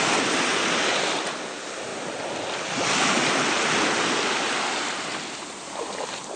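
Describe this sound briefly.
Small waves on a calm sea breaking and washing up the shore close by.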